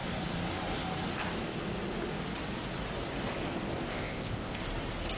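Steady outdoor street noise, an even hiss, with a few faint clicks.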